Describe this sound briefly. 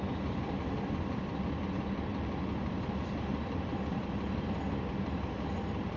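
2011 NABI 40-SFW transit bus under way, heard from inside the cabin.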